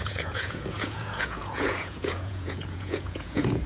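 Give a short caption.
Close-up eating noises of people eating rice by hand: irregular chewing and mouth clicks over a low steady hum.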